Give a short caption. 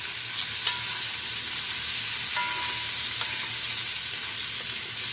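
Dried mushroom and bamboo shoot pieces sizzling in hot oil as a wooden spatula stirs them round the pan.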